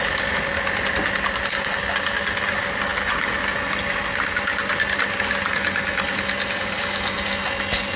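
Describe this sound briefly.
Model DB Class 111 electric locomotive running on model railway track: a faint motor and gear whine with irregular clicking of the wheels over rail joints and points.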